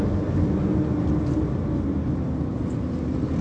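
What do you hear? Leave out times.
Inside a moving Scania OmniCity single-deck bus: diesel engine and drivetrain running under way, a steady rumble with a hum that drifts slightly up and down in pitch as the speed changes, and now and then short rattles and clicks from the cabin.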